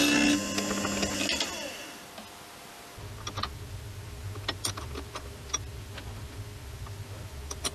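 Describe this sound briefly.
Mini milling machine's end mill cutting a slot through a round metal ring blank held in a vise.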